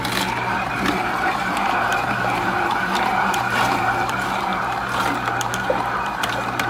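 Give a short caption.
Masticating (slow) juicer running steadily with a low hum as its auger crushes celery stalks, with scattered sharp crackles from the celery.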